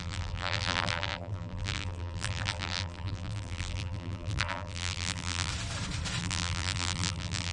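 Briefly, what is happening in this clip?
Metal ladle scooping cendol from a metal pot and liquid splashing as a plastic bag is filled, in several bouts of pouring and sloshing.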